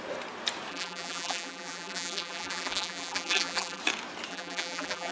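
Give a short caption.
Steady restaurant room noise with scattered light clicks and clinks of chopsticks and dishes.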